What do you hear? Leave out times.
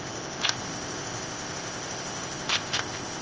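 Chorus of night insects: a steady, high-pitched, rapidly pulsing trill.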